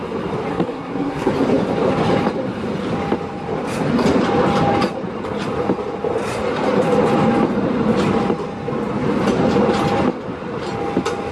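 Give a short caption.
A train running past close by, its wheels clattering rhythmically over the rail joints with a steady rumble throughout.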